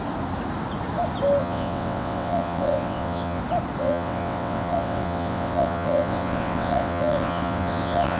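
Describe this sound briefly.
Male common cuckoo calling its two-note "cu-coo".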